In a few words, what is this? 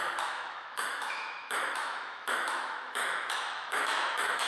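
table tennis ball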